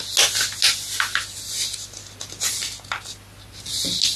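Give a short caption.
A sheet of paper being folded and creased by hand, rustling and crackling in short bursts.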